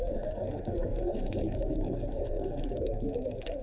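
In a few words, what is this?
underwater bubbles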